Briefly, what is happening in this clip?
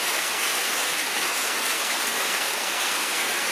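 Steady, even rushing noise, like running water or rain, unchanging throughout.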